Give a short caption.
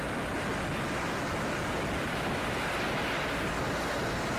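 Steady engine and road noise of a small goods vehicle driving along, an even rush with no breaks.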